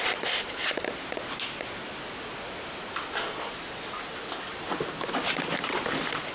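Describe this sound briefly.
Camcorder handling noise: a run of clicks, knocks and rustles as the camera is carried and set down in a new spot.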